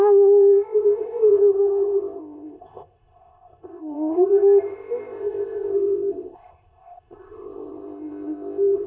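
A beagle howling: three long howls with short breaks between them. The first two scoop up in pitch at the start, and each is then held at a steady pitch before dropping off slightly at the end.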